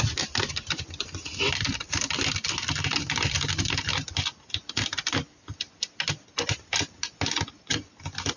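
Small screwdriver backing screws out of an Xbox One controller's plastic shell: a run of irregular light clicks and ticks, with the screws threaded straight into the plastic.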